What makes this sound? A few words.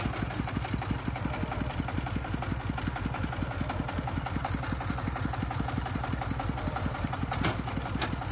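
diesel engine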